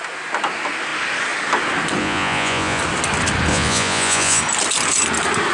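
A bunch of keys jangling in light metallic clinks, mostly in the second half, over steady rustling noise from handling and moving about.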